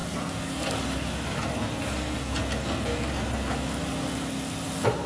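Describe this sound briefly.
SANY hydraulic excavator's diesel engine running steadily while it works its boom and bucket.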